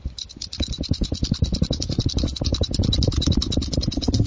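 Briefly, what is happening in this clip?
Socket ratchet wrench clicking in a rapid, even run as it tightens the bolt of a hose clamp on an LPG regulator's gas hose.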